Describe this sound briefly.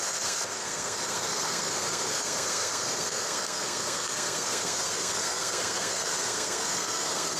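Ground fountain firework spraying sparks with a rushing hiss.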